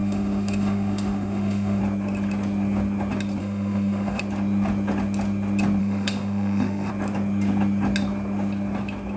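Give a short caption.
Midea front-loading washing machine's drum turning a wet load of laundry, with a steady motor hum and scattered light clicks.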